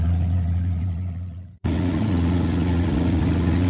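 Motorboat engine running steadily, fading down and cutting out about two seconds in, then coming back louder and busier with the rush of the churning wake.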